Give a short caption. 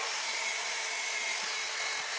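Corded electric drill spinning a brass wire wheel against a hot cast iron mill part, brushing a thin layer of brass onto it (hot brassing), with a steady motor whine.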